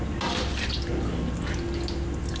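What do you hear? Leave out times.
Soft feta curd and whey being tipped from one plastic mould into others: small wet plops and drips of whey.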